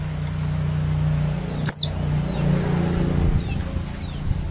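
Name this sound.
white-eye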